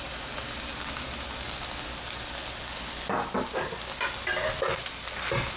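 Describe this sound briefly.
Fried rice sizzling in an electric skillet.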